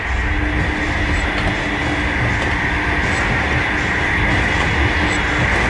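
Steady rumbling, rushing drone that slowly swells, with a faint held low tone and faint high ticks every couple of seconds. It has the sound of a passing train.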